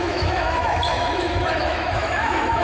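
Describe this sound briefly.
A basketball bouncing on a gym's hardwood floor during play, repeated thuds, with spectators' voices throughout.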